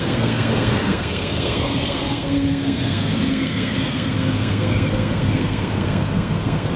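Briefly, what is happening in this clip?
EMD GP40PH-2 diesel locomotive approaching at the head of a passenger train: a steady diesel engine drone with a low hum.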